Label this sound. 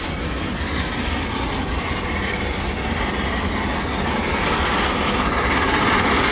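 steam train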